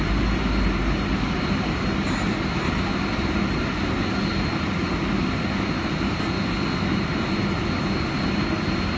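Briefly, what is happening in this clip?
Boeing 757-300's Rolls-Royce RB211 turbofan engines heard from inside the cabin, running steadily at taxi power with a rumble and a high whine.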